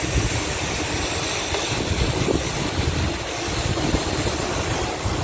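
Wind buffeting the microphone of a camera carried on a moving bicycle, with road noise: a low, uneven buffeting under a steady hiss.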